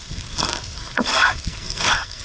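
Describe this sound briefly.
Diced smoked bacon sizzling in its rendered fat in a black iron pan, stirred with a wooden spatula.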